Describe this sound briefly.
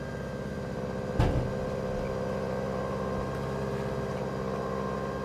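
Nespresso VertuoPlus capsule coffee machine brewing.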